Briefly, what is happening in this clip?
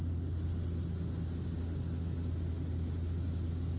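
Inside the cabin of a high-wing turboprop airliner in flight: a loud, steady, deep propeller drone with overtones over the rush of engine and air noise.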